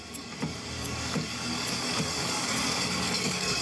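Plastic inside door handle of an Opel Corsa B clicking a few times in the first couple of seconds as its lever is worked. Under it runs a steady mechanical hum, like an engine running, which swells near the end.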